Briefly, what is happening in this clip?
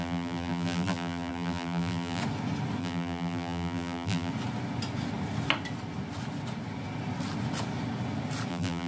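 Kitchen knife chopping spring onions on a wooden cutting board: short, irregular taps of the blade on the board. Under it runs a steady low rumble.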